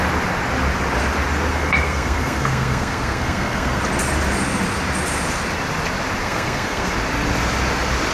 Schönleinstraße, Berlin, Deutschland - Soundwalk Schönleinstrasse
Soundwalk: Along Schönleinstrasse until Urbanstrasse
Friday afternoon, sunny (0° - 3° degree)
Entlang der Schönleinstrasse bis Urbanstrasse
Freitag Nachmittag, sonnig (0° - 3° Grad)
Recorder / Aufnahmegerät: Zoom H2n
Mikrophones: Soundman OKM II Klassik solo
Berlin, Germany